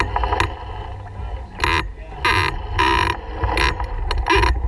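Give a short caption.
Wind buffeting an action camera's microphone on a sailboat under way, with water washing along the hull.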